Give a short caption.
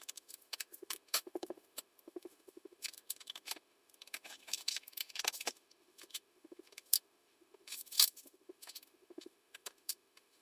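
Small objects being handled and set down while a sewing table is tidied: irregular clattering, clicks and knocks of hard items, with a few busier rattling stretches. A faint steady hum runs underneath.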